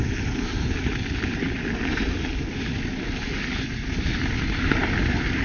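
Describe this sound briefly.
Mountain bike rolling fast down a dirt trail: steady tyre noise over packed dirt with wind rushing over the camera microphone, and occasional sharp knocks from the bike over bumps.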